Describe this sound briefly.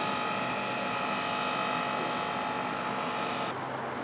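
Construction crane machinery running with a steady whine made of several fixed tones over a hum.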